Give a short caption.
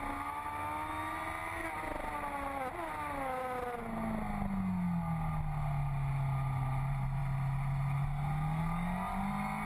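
Onboard sound of a Honda CBR sport bike's inline-four engine at track speed. The revs climb on the straights and drop away as the bike brakes and shifts down for corners, several times over, under a steady rush of wind noise.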